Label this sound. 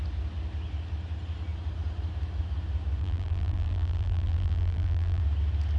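train locomotive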